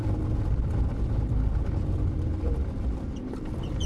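Shopping cart wheels rolling over a hard store floor, a steady low rumbling rattle. A few short high chirps come near the end.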